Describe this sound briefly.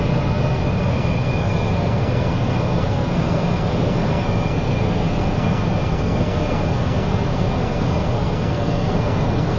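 Cessna 208B Caravan's PT6A turboprop engine and propeller running steadily during the landing rollout, heard from inside the cockpit as a loud drone with a faint high whine.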